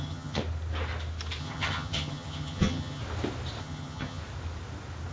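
Computer keyboard and mouse clicks, a scattered handful of short taps, as a new value is typed into a settings field, over a low steady hum.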